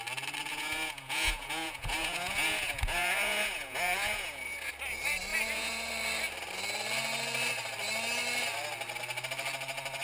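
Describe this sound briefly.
Motocross bike engines revving at the starting gate, the pitch rising and falling.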